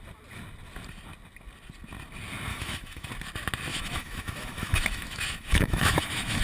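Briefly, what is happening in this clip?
BMX bike ridden through a concrete skate bowl, heard from a camera strapped to the rider.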